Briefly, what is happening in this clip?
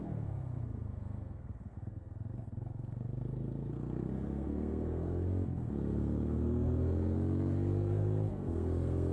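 TVS Apache RTR 200 4V's single-cylinder engine under way.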